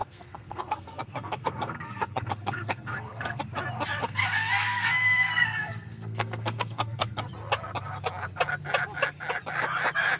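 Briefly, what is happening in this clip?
Backyard chickens clucking.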